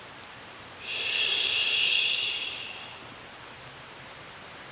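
A man exhaling a qigong healing sound: one long voiceless, breathy hiss of about two seconds that starts about a second in and fades away.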